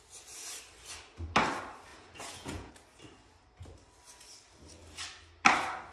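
Metal drywall taping knife scraping joint compound, in a series of separate strokes across the wall and against the edge of a metal mud pan. Several strokes start sharply, the loudest about one and a half seconds in and twice near the end.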